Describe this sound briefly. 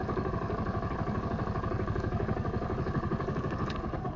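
Suzuki GrassTracker BigBoy's air-cooled single-cylinder engine idling steadily.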